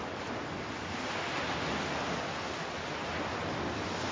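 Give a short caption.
Sea surf washing onto a beach.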